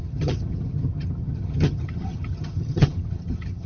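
Thor Majestic 19G motorhome's engine running with a steady low rumble as the rig moves slowly to get level. A few sharp knocks cut through, the loudest about three seconds in.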